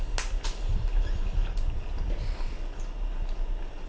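A man chewing a mouthful of grilled beef close to the microphone, with two sharp clicks about half a second in, over a steady low hum.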